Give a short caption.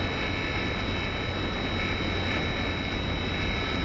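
Electric motor and propeller of a GWS Slow Stick model plane running steadily at full throttle in a climb, heard from the onboard camera: a steady high whine at several pitches over a constant rush of noise.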